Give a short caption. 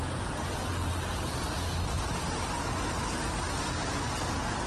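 Steady city traffic noise.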